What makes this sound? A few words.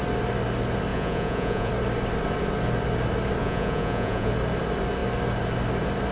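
pliers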